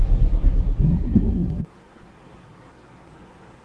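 Dark, low rumbling soundtrack cuts off abruptly a little under two seconds in, leaving only a faint steady hiss of outdoor ambience.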